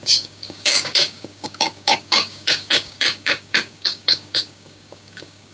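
A man's stifled, breathy laughter in quick bursts, about four a second, dying away after about four and a half seconds.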